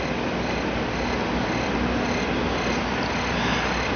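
Steady, even background noise, like distant traffic ambience, with faint steady tones underneath.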